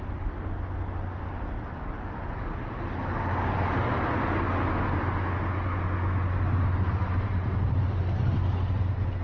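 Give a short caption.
Road traffic noise: motor vehicles running.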